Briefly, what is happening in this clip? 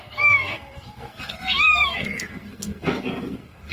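Young kittens meowing: several short, high-pitched mews that rise and fall.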